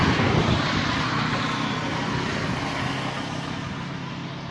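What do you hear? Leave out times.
Farmtrac tractor's diesel engine running steadily.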